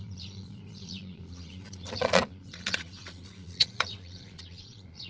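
Small birds chirping repeatedly over a steady low hum, with a few sharp clicks and knocks of small metal hand tools being handled, the loudest about two seconds in and two more close together about four seconds in.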